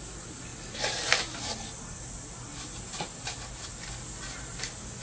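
Plastic hand scoop digging and stirring through a pot of gritty potting mix: soft grainy scraping, loudest about a second in, with a couple of light clicks.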